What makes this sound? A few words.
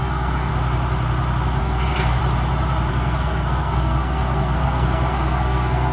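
tractor engine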